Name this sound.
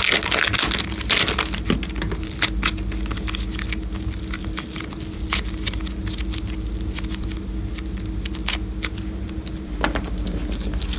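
slime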